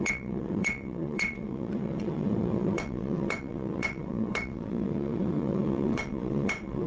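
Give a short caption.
Hand hammer forging a red-hot steel knife guard on the anvil horn.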